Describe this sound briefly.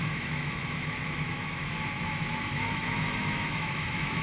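Can-Am Renegade 800 ATV's V-twin engine running under way at speed, its pitch rising and falling with the throttle.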